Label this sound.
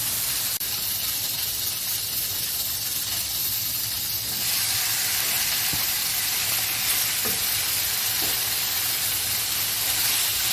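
frying pan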